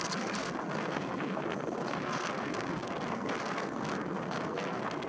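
Wind blowing over the camera microphone: a steady rushing noise with irregular crackles.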